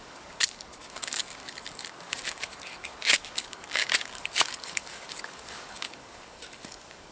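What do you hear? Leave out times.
Knife cutting a red onion on a wooden board: crisp crunches as the blade goes through and knocks of the blade on the board.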